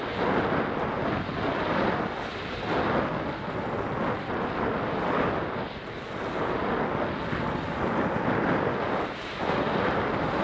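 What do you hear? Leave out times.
Wind rushing over the microphone of a skier's body-worn camera during a downhill run, mixed with skis scraping over hard-packed snow.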